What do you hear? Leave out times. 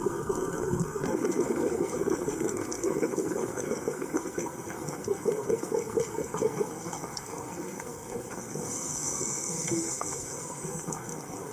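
Scuba regulator breathing underwater: three stretches of exhaled bubbles bubbling and crackling.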